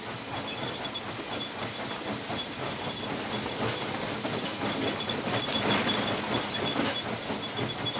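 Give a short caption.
Pennsylvania Railroad 643 steam locomotive under way, heard from inside its cab: steady steam hiss with wheels clattering over rail joints.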